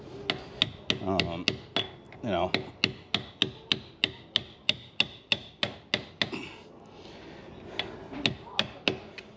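Hammer blows knocking a motorcycle's heel shift lever onto its splined shift shaft. There are a few spaced strikes, then a quick run of about three a second for a few seconds, then a couple more near the end.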